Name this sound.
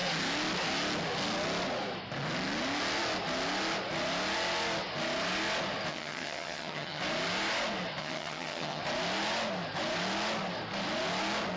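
race car engine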